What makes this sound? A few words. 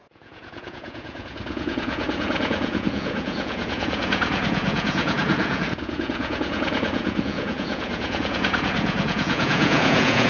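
helicopter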